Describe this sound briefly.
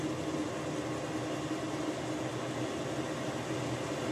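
Powered drill spindle running steadily with a constant hum while a twist drill cuts through a metal workpiece held in the lathe chuck.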